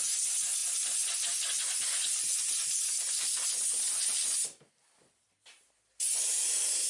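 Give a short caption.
Compressed air from an air compressor's blow gun hissing loudly in long blasts as it blows dust out of an old PC case.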